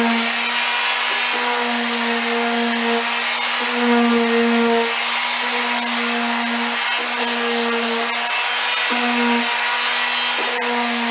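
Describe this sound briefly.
Electric power sander running steadily as the edge of a paddle blank is pressed against it and sanded smooth, its whine dipping briefly now and then under the load.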